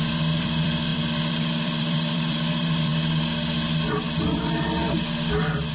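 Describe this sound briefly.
DMG Mori NTX1000 CNC turn-mill machine running inside its enclosure.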